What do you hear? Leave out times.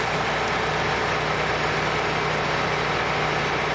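Steel pan conveyor running while it carries wood flakes and chips: a steady mechanical hum with an even rushing noise.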